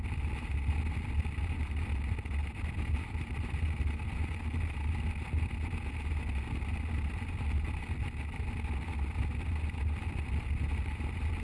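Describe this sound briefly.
Motorcycle cruising at highway speed: a steady engine drone mixed with wind and road rush, unchanging throughout.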